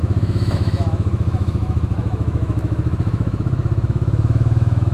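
Bajaj Dominar 400's single-cylinder engine running at low revs with a fast, even exhaust beat, getting a little louder past the middle as the motorcycle pulls away. The engine is freshly serviced, with new oil and its leaking coil cover refitted.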